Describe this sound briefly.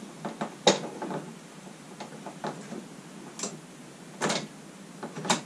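Irregular clicks and light knocks from a plywood mock-up of a tilting trike's steering mechanism, its bolted pivots and metal brackets shifting as the bicycle wheel is steered back and forth by hand.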